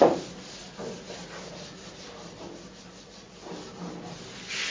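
Eraser wiping a whiteboard in repeated rubbing strokes, with one louder swipe near the end. A brief louder sound comes just after the start.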